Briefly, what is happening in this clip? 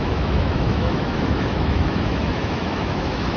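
Ocean surf breaking and foaming up the beach.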